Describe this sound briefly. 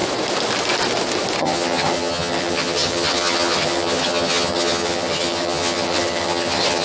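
Light crackling and rustling as a bag of brown sugar is handled and measured out.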